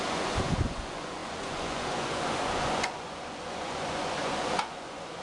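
Steady hiss of background noise, with a sharp click about two and a half seconds in and another about four and a half seconds in; after each click the hiss drops a little.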